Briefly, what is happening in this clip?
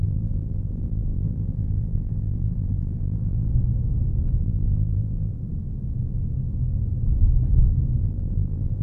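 Car driving along a road: a steady low rumble of road and engine noise, with a few faint clicks and knocks.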